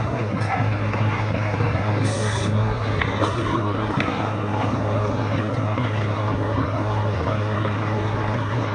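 Diesel engine of a double-decker bus idling with a steady low hum, and two short hisses of air from its air brakes, about two seconds in and near the end.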